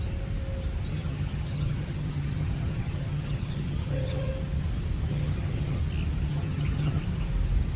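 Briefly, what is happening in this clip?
Outdoor ambience: a steady low rumble with faint, scattered bird chirps over it.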